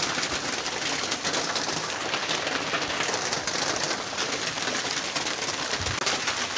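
Heavy rain pouring down, a loud, steady, dense patter of drops. About five and a half seconds in there is a short, soft low thump.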